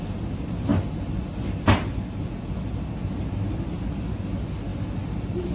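Steady low background rumble with two short knocks about a second apart, the second louder.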